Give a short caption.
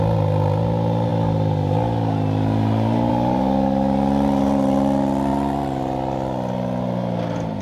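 Off-road race vehicle engines idling and revving as the cars move past, with a person talking loudly over them for much of the time.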